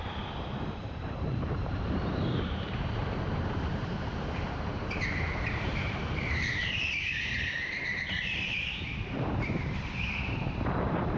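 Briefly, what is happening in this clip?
Go-kart heard from onboard, its motor and rolling noise running steadily at speed, with the tyres squealing on the smooth indoor track floor through corners.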